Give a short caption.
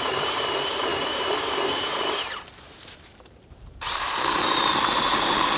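Cordless electric chainsaw cutting firewood from a dead log, a steady high motor whine.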